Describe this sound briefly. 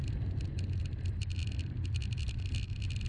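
Steady wind rumble and road noise on a bicycle-mounted camera's microphone while riding, a deep even rumble with a constant hiss above it.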